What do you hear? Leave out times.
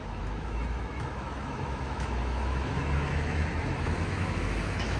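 Outdoor street ambience.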